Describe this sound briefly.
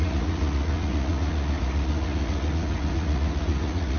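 Front-loading washing machine running through its rinse and spin cycle, the drum turning with a steady low hum from the machine.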